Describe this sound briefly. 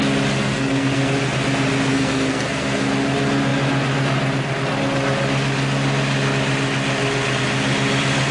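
Zero-turn riding mower's engine running steadily under load with the blades engaged, cutting and mulching thick, tall weeds.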